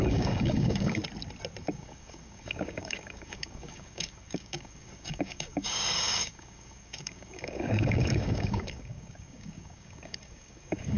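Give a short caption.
A scuba diver breathing through a regulator underwater.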